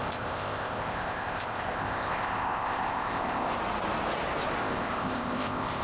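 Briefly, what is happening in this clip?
Steady outdoor street-market and road-traffic noise, broken by scattered sharp clicks and taps.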